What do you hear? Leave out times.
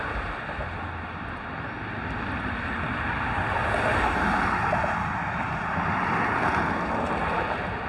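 Road traffic passing on the adjacent highway.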